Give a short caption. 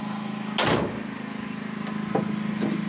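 Elitech БЭС 6500 ЕМ petrol generator, an air-cooled single-cylinder four-stroke engine, running steadily under its load cable, growing louder as it is approached.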